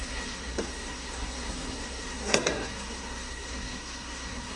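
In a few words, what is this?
vehicle engine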